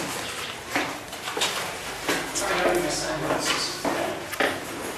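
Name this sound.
call to prayer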